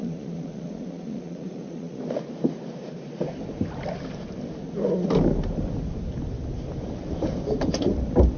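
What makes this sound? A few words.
wind noise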